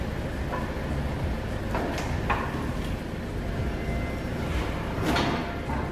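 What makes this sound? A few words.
factory machinery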